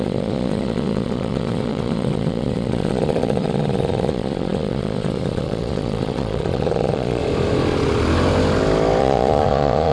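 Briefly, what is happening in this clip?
Motorcycle engine running while riding, its pitch rising and falling with the throttle.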